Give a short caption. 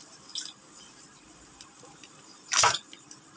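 Plastic sauce sachet being torn open and crinkled.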